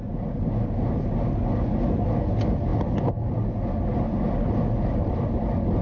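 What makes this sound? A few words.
wind noise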